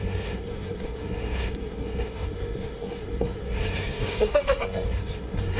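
Steady electrical hum and hiss from a low-quality webcam microphone, with a short loud breathy burst near the end.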